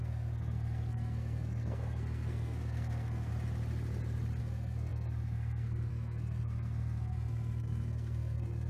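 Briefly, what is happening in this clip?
A boat's engine running steadily under way: a loud, even low drone that does not change in pitch or level.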